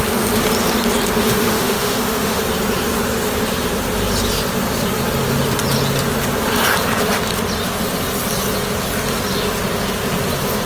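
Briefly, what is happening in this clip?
Many honeybees buzzing in a steady hum around an open mating nuc.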